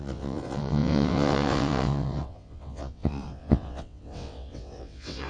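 Handling noise of small plastic toys and the recording device on a tabletop: a soft scraping rustle for about two seconds, then a few light clicks and taps.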